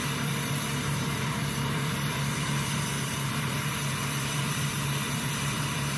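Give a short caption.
2006 LBZ Duramax 6.6-litre V8 turbodiesel idling steadily at its exhaust tip, warming up after a cold start at 27°F. An even, unchanging low hum with no revving.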